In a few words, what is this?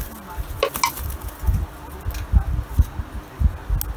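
bird beak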